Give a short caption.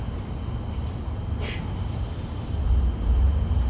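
Crickets trilling steadily, a continuous high-pitched tone over a low rumble.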